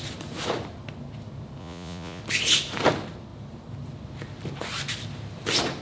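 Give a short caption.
Taekwondo uniform snapping and swishing with each punch, block and kick of a poomsae, about eight sharp swishes spaced unevenly, over a faint steady room hum.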